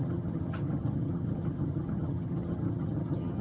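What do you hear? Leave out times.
Electric potter's wheel running at steady speed: a constant low motor hum.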